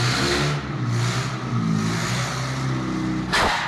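Forklift engine revving as the forks are driven into a block wall. Near the end there is a single loud crash as the blocks break and fall.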